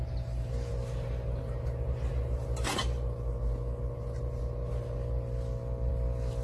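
A single sharp knock about three seconds in, a kitchen knife being set down on a wooden cutting board, over a steady low hum.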